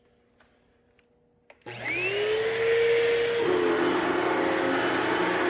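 Hoover Total Home Pet upright vacuum switched on about two seconds in, after a faint click: its motor spins up with a rising whine, drops to a slightly lower note about a second and a half later, then runs steadily and loud. It has a freshly fitted brushroll belt, replacing one that was slipping.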